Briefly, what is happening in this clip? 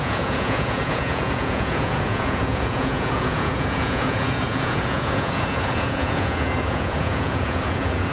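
Double-stack intermodal well cars rolling past: the steady, loud noise of steel wheels running on the rails.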